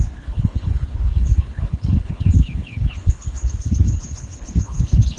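Wild birds chirping outdoors: scattered short high notes, a quick run of falling notes about one and a half seconds in, and a rapid high trill through the second half. Under them are irregular low thumps and buffeting, which are the loudest sound.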